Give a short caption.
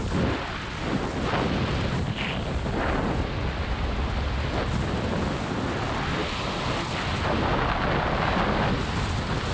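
Wind buffeting the camera's microphone during a parachute descent under an open canopy: a loud, steady, gusting rumble that rises and dips from moment to moment.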